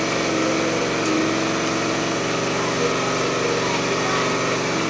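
Steady machine hum at an even, unchanging pitch.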